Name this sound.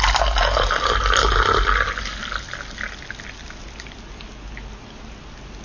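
pouring tea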